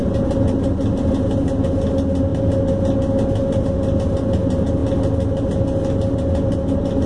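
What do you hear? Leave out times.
Cab of a PKP ET22 electric locomotive under way: steady hum at two pitches over continuous rumbling track noise.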